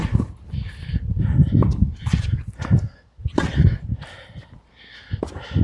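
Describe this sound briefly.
Tennis rally.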